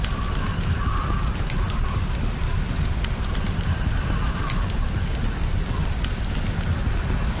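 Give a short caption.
Wood campfire crackling.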